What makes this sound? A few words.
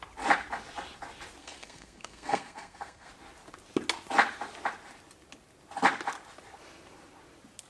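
dancer movement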